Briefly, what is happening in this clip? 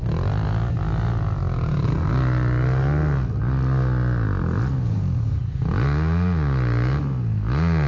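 Husqvarna two-stroke enduro motorcycle engine being ridden, its pitch rising and falling over and over as the throttle is opened and closed, with several short drops along the way.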